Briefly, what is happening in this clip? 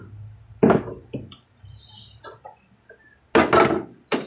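About eight sharp knocks of kitchenware against hard surfaces.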